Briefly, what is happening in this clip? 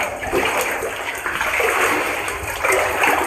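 Water sloshing and splashing around a person's legs as he wades through water above the knees in waders, surging with each stride.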